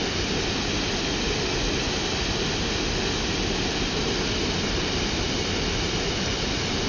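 Waterfall rushing as water pours over wide rock ledges, a steady even roar with no breaks.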